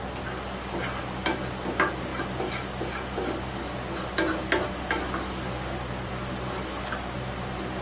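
A ladle stirring a thin, watery curry in a nonstick pot, with a few sharp taps of the ladle against the pot, most of them in the first two-thirds. A steady low hum runs underneath.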